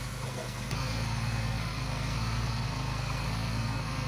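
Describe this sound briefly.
Heavy diesel engine of an earthmoving machine working under load.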